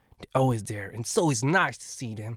Speech > Solo speech
Surfer dude - A true friend is like a star 2
Subject : Recording my friend going by OMAT in his van, for a Surfer like voice pack. Date YMD : 2025 August 06 Location : At Vue de tout albi in a van, Albi 81000 Tarn Occitanie France. Shure SM57 with a A2WS windshield. Weather : Sunny and hot, a little windy. Processing : Trimmed, some gain adjustment, tried not to mess too much with it recording to recording. Done inn Audacity. Some fade in/out if a oneshot. Notes : Tips : Script : A true friend is like a star, no matter how dark it gets out there, they're always there and always nice to see them.
France, August, VA, Adult, 20s, Male, Surfer, A2WS, RAW, FR-AV2, SM57, mid-20s, In-vehicle, 2025, Mono, English-language, Dude, Single-mic-mono, Tascam, philosophical-bro, Cardioid, Voice-acting